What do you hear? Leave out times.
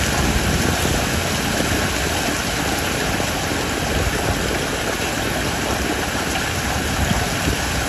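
Steady hiss of rain falling on leaves.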